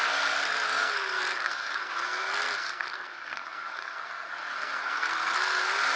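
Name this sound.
race car engine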